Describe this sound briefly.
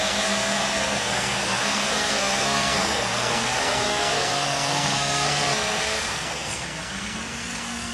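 Several two-stroke chainsaws running at once, their engines revving up and down and overlapping.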